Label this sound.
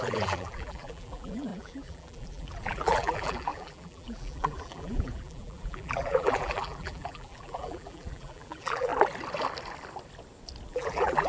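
kayak paddle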